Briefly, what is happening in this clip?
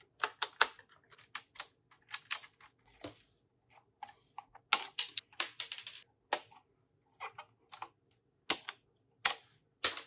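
Lego bricks being handled and pressed together: scattered sharp plastic clicks at uneven intervals, a few in quick runs.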